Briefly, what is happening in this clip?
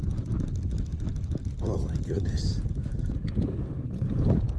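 Wind buffeting an action camera's microphone: a steady, loud low rumble.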